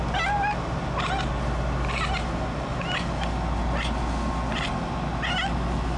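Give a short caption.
Russian Blue cat chattering.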